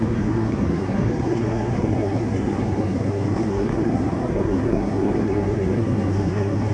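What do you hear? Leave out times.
Asphalt paver's diesel engine and paving machinery running at a steady drone, with a constant low hum.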